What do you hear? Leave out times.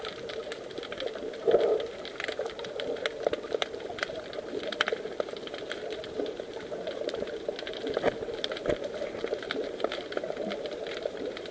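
Underwater sound picked up by an action camera in its waterproof housing: a steady muffled hum with constant faint crackling and clicks.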